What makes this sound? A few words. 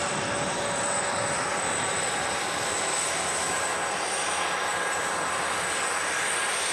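diesel locomotive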